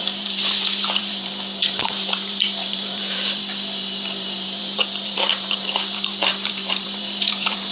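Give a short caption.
Close chewing and mouth sounds of a person eating spicy papaya salad with raw long beans, with scattered small clicks and clinks.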